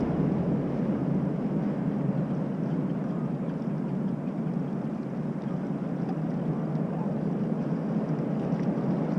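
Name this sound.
wind and water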